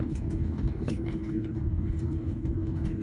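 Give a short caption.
Cabin noise of a jet airliner rolling along the runway after landing: a loud, steady deep rumble of engines and wheels on the runway, with scattered rattles and clicks.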